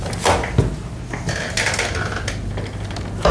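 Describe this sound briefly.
Scattered sharp knocks and bumps of a chair and desk being knocked about, over a steady low hum.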